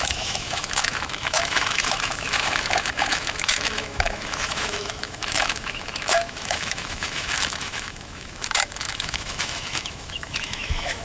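A clear plastic bag crinkling as it is handled, with a few sharp crackles spaced a second or two apart.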